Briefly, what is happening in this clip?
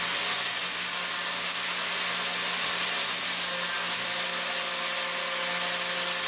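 CNC milling machine spindle running steadily while a small carbide end mill cuts an aluminum connecting rod. The spindle gives a steady tone under a constant hiss of cutting and mist-coolant spray.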